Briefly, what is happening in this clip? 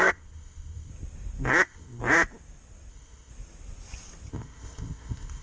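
Mallard hen quacks blown on a duck call: four single quacks, two more.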